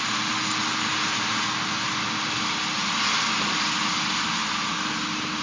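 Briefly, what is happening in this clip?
Large diesel farm tractor engines running steadily as tractors work in deep mud, the engine note dipping slightly now and then. A broad hiss swells and fades over the drone.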